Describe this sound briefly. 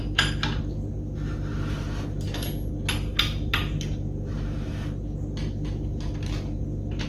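About a dozen sharp, irregularly spaced metallic clicks and clinks from a socket and torque wrench on the connecting-rod nuts of a V8 engine block, as the rod-bolt torque is rechecked.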